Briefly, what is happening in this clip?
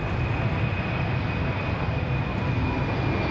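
Boeing KC-767 tanker's twin turbofan engines at takeoff power as it lifts off and climbs past: a steady, loud jet noise with a thin high whine that slowly falls in pitch.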